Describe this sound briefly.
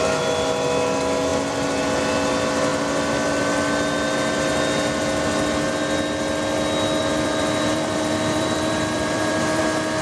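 Bell 429 helicopter's Pratt & Whitney Canada PW207D1 turboshaft engine starting and spooling up: a whine of several tones that rises steadily in pitch and levels off as the engine comes up to speed.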